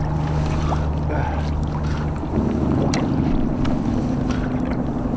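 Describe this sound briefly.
Water sloshing and slapping against a kayak's hull as a hooked musky tows the kayak, over a steady low rumble.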